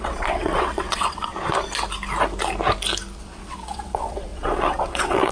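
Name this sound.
ice eating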